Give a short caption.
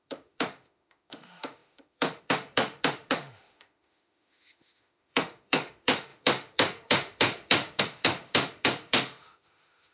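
Hammer blows on a steel punch, driving a stubborn roll pin out of a VW Beetle pedal shaft clamped in a vise. It starts with an uneven run of about a dozen sharp metallic strikes, pauses briefly.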